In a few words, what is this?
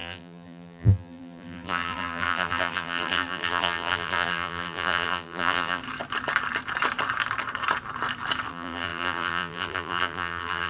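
aerosol spray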